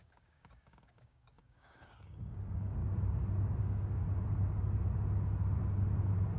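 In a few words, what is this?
car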